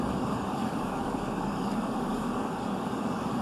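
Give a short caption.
Steady car cabin noise: engine and road noise heard from inside a car being driven.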